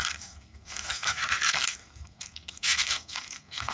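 Paper and cardstock pages of a handmade junk journal rustling and crinkling as they are handled and turned, in several short rustles.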